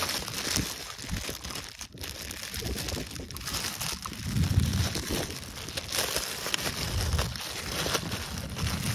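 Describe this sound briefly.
Clear plastic packaging bag crinkling and rustling in quick, crackly bursts as hands work it off a die-cast toy tractor.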